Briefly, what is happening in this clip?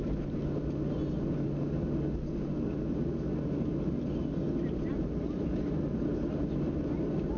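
Steady rumble of a jet airliner taxiing, heard inside the passenger cabin.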